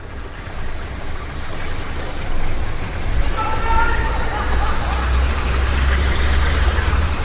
Brussels, Kinsendael natural reserve, fireccracker and dogs
Kids playing nearby with firecrackers and a woman with two small dogs. No rest for wild species..
SD-702, Me-64, NOS.